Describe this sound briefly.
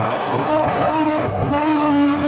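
BMW E30 3 Series coupé spinning: its engine held at high revs, the pitch wavering up and down as the throttle is worked, with several brief drops, over continuous tyre squeal from the spinning rear wheels.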